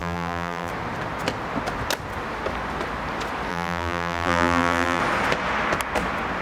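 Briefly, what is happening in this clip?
Outdoor background noise of traffic and wind on the microphone, changing abruptly several times.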